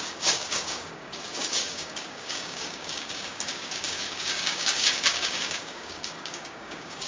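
Plastic bingo balls rattling and clicking inside a cloth bag as it is shaken and mixed by hand, with the fabric rustling. The rattling comes in irregular bursts, thickest about halfway through.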